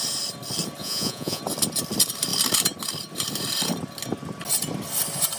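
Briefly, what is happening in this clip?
Wood lathe turning, with a tool cutting and scraping against the spinning wood. It makes an uneven rasping hiss broken by many small clicks and knocks, over a faint steady hum.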